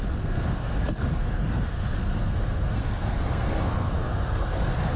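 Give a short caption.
Steady wind rush on the microphone while riding a bike.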